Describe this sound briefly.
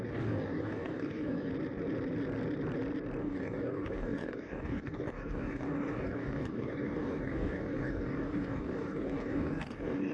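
Steady wind rush and road noise on the microphone of a camera riding on a moving bicycle, with traffic around it.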